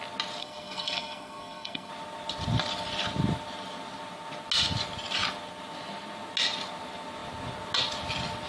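Metal spoon stirring gram-flour-coated okra slices in a bowl: soft rubbing and scraping, with a few sharp clinks of the spoon against the bowl, the loudest about four, six and seven and a half seconds in. A faint steady hum runs underneath.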